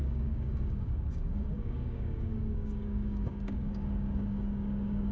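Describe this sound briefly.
Nissan RB20DET turbocharged straight-six in an R32 Skyline GTST, heard from inside the cabin over constant road and wind noise as it is driven hard on track.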